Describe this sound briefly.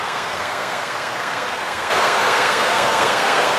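Mountain stream rushing over boulders.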